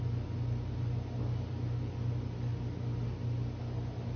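Steady low mechanical hum with a low rumble beneath it, running unchanged throughout.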